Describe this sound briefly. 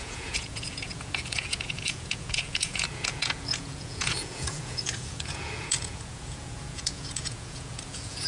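Scattered sharp clicks and small metallic ticks from a Leatherman multitool's pliers gripping and bending a thin stainless steel float-switch bracket by hand.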